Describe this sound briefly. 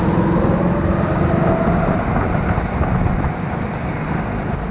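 Racing kart's motor heard from on board, its pitch rising and falling over and over as the driver accelerates out of corners and lifts into them, with the motors of nearby karts close by.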